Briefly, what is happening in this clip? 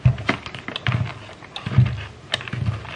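Scattered light clicks and knocks.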